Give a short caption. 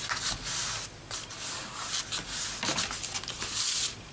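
Folded cardstock greeting card being handled, closed and slid flat on a grid craft mat: paper rustling and rubbing.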